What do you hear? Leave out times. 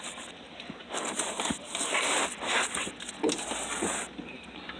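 A wrench clinking on the oil drain plug of a Subaru oil pan as the plug is loosened and unscrewed by hand: irregular sharp metallic clicks and knocks, with scraping and handling rustle between them.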